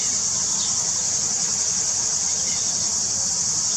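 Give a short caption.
Steady high-pitched drone of an insect chorus, unbroken throughout, with a few faint short chirps scattered through it.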